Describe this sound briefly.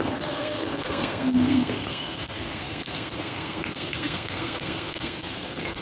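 Water splashing onto garden plants as they are watered.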